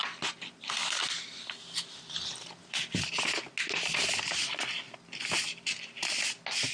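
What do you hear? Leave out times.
Sheets of neon paper rustling and crinkling as hands fold and crease them flat on a table. Irregular scrapes and sharp crackles come in quick clusters, with brief lulls between them.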